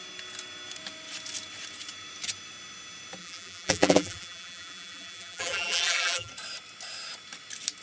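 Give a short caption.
Knocks, taps and rubbing as a piece of particle board is handled and fixed down on the CNC's wooden spoilboard.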